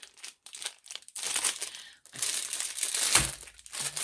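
Clear plastic packaging crinkling as it is handled, in irregular crackles through the second half, with a single thump about three and a half seconds in.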